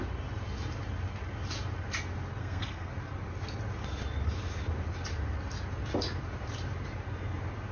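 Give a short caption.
A steady low rumble, with a few soft clicks and smacks from eating chicken on the bone.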